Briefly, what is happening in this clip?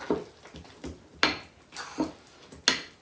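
A spoon clinking against a mixing bowl as potato is mashed and stirred.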